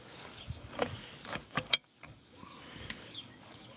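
Torque wrench and socket on a large hydraulic-cylinder rod lock nut being fitted and pulled, with a cluster of sharp metallic clicks between one and two seconds in, the last the loudest, then quieter handling noise.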